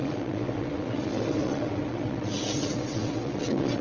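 Pencil drawn along the edge of a plastic drafting triangle on paper: two or three short scratchy strokes, with a light knock near the end. A steady low hum runs underneath.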